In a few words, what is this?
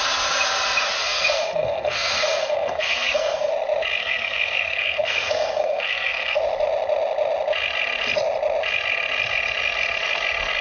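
RC model motor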